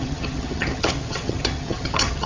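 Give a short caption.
Close-up chewing of a cream-filled croissant thickly spread with coconut spread, heard as soft, irregular crunches and mouth clicks. The spread has been chilled in the fridge and crunches as it is chewed.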